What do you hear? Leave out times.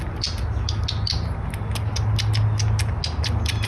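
Baby grey squirrel suckling from a feeding syringe's nipple.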